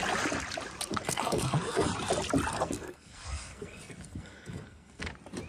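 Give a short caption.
Kayak being paddled.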